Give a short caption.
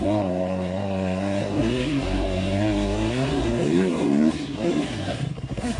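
Yamaha dirt bike engine revving up and down as it is ridden, its pitch rising and falling again and again.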